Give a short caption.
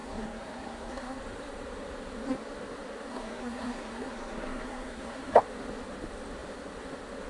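Honeybee colony in an open hive humming steadily.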